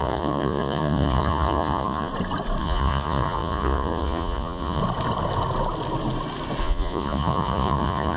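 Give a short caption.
Steady rushing and bubbling of water, heard underwater.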